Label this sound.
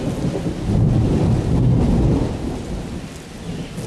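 rumble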